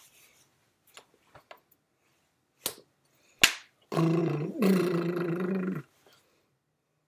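Sharp hand smacks, palms striking each other and the chest while signing, the loudest about three and a half seconds in. Then comes about two seconds of a man's wordless drawn-out vocal sound, whose pitch steps up partway through.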